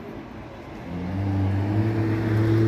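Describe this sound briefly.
Two cars driving past on a street, engines running.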